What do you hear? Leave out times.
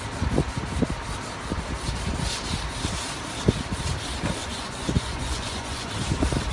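Hand sanding block rubbing back and forth over a grey primed patch on a car bumper, wet-sanded with a little sprayed lubricant.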